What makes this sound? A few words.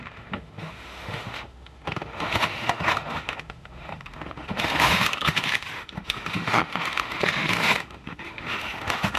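paper wrapping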